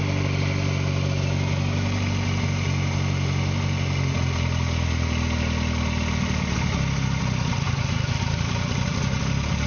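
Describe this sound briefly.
Toyota 3S-GTE turbocharged 2.0-litre four-cylinder idling steadily on a first start after a rebuild.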